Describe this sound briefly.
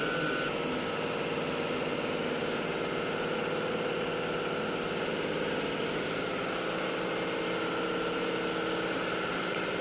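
Compressed-air paint spray gun hissing steadily as it sprays paint onto car body panels, over a steady mechanical hum.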